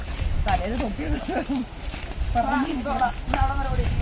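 Soft, indistinct voices of people talking while they walk, with footsteps on a dirt path and a steady low rumble underneath.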